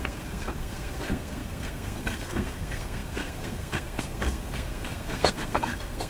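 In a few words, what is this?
shaping cutter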